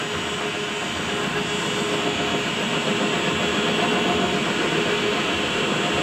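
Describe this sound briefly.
WM210V benchtop metal lathe running under power while the tool, hand-fed on the compound slide, cuts a cone on a hardened steel stud.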